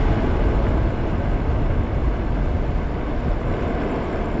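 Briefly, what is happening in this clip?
Riding noise from a Lyric Graffiti e-bike: wind rushing over the microphone and road rumble.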